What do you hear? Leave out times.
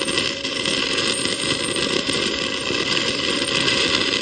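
Stick-welding arc of a 1/8-inch Lincoln 5P 6010 electrode burning on a steel T-fillet joint, a steady crackle as the bead is run with an up-down whip motion.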